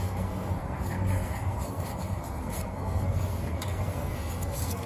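Cardboard burning in a stainless steel double-wall biomass camping stove: a steady low rumble with a few faint crackles.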